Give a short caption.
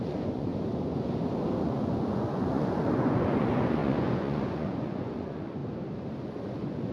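Ocean surf breaking on a sandy beach: a continuous rushing wash of water that swells louder as each wave breaks and eases as it runs up the sand, several times over.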